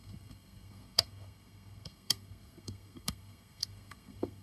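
Scattered light clicks and taps of silicone loom bands being stretched and snapped over the pegs of a plastic bracelet loom, several in irregular succession, the sharpest about a second in, over a faint low hum.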